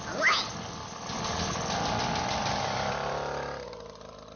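Small mini dirt bike engine running, then rising in pitch as it revs and fading away near the end. A short swooshing glide about half a second in is the loudest moment.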